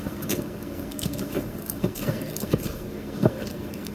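Silicone spatula stirring thick, freshly fed sourdough starter in a glass mason jar: faint, irregular sticky squelches and light taps of the spatula against the glass.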